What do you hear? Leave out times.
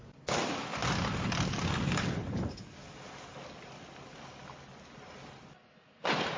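Two rock blasts under blasting mats.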